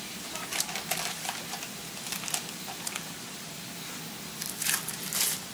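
Plastic packaging of sliced cheese crinkling in gloved hands: a scatter of crackles as the bag is handled and slices are drawn out, loudest about five seconds in as the plastic film is peeled off a slice. A steady low hum runs underneath.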